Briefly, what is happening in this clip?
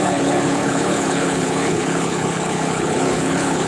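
Rock crawler buggy's engine working up a steep rock climb.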